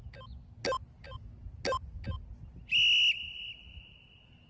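Interval workout timer signalling the start of a work interval: three short countdown beeps a second apart, then one longer, louder beep that fades out.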